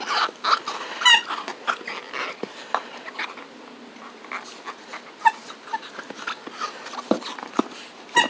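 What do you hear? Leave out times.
A puppy chewing and gnawing on a rubber ball held in a hand: a quiet run of small clicks and mouthing noises, with a few short, sharp squeaks.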